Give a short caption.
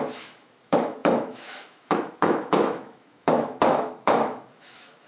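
A quick run of short knocks and rubs as glued wooden box parts are handled and fitted together.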